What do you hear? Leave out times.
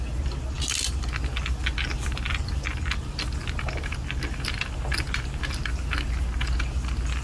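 Hand screwdriver backing Phillips screws out of a plastic scooter tiller console, with small parts handled.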